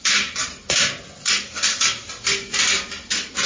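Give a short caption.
Amazon parrot moving about with its wings spread.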